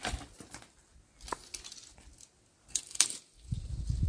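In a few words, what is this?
wood cracking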